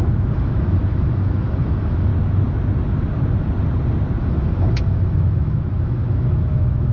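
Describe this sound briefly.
Inside the cabin of a 2014 Renault Kangoo 1.5 dCi four-cylinder turbodiesel van at around 130–160 km/h: a steady, loud mix of engine drone and wind and road noise, heaviest in the low end.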